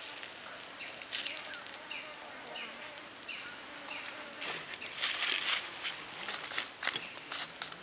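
Rustling and clicking of hands handling a skewer among dry leaves, denser and louder in the second half. Behind it, short falling chirps repeat about twice a second.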